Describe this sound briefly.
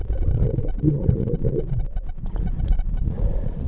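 Muffled, low water rumble picked up by a waterproof camera's microphone held underwater.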